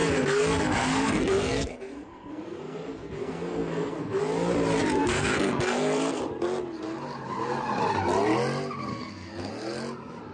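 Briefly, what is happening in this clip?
Pontiac G8 revving hard while spinning its tyres.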